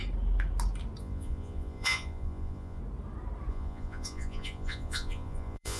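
A metal spoon stirring soup in a porcelain bowl, with a few light clinks of the spoon against the bowl and small liquid sounds; the sharpest clink comes about two seconds in, and a quick run of smaller clinks follows a couple of seconds later.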